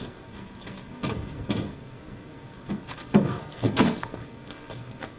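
Metal truck suspension parts knocking and clanking as they are handled under the rear axle: a handful of separate knocks, the loudest two about three and a half and four seconds in.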